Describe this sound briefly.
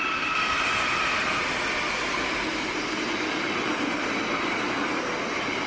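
A freight train passing, led by Pacific National NR- and AN-class diesel-electric locomotives.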